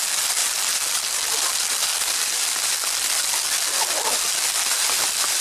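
Rain falling steadily on a tarp shelter overhead, an even hiss.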